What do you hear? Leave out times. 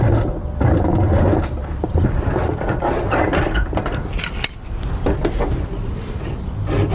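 Small hand saw cutting through a freshly felled, green hazel branch. A few knocks come first.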